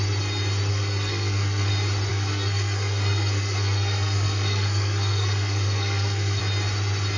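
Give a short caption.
Hotpoint front-loading washing machine running with a steady low hum as its drum turns a heavily over-sudsed load, the condition behind the machine's suds lock.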